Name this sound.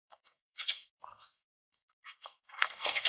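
rustling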